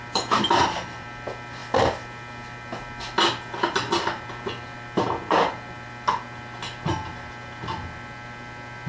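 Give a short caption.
Scattered clanks and knocks of a steel exhaust-pipe cone, wrenches and vise parts being handled on a metal-cutting bandsaw's table as it is set up for an angled cut, over a steady electrical hum.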